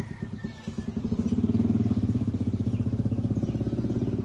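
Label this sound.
motorcycle engine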